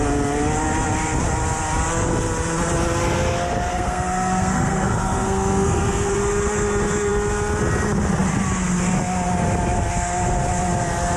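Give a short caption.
Racing kart engine at full throttle, heard from on board, its pitch climbing steadily as the kart gathers speed.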